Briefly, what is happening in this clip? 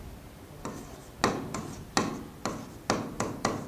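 Pen writing on an interactive whiteboard screen.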